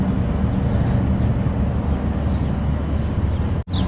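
Outdoor background noise: a steady low rumble, with a few faint, short chirps that fall in pitch. The sound cuts out for an instant near the end.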